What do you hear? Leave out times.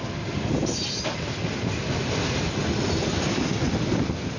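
Freight train of open gondola wagons rolling past close by: a steady rumble of steel wheels on the rails, with repeated clacks as the wheels cross rail joints and now and then a high wheel squeal.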